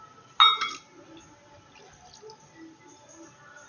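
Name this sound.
cookware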